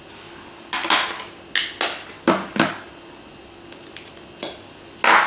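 Hard makeup cases and compacts clacking against each other and against a surface as they are handled and set down: about eight sharp clacks in loose pairs, the loudest near the end.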